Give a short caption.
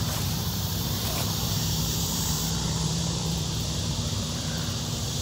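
Steady outdoor ambience: a continuous high insect drone over a low, steady hum.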